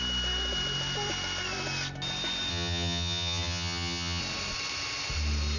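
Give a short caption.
DeWalt 20V cordless drill driving 3-inch wood screws into 2x4 pine boards.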